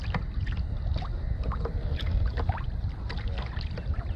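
Water lapping and splashing against a fishing kayak's hull, with many small irregular plinks and a steady low wind rumble on the microphone.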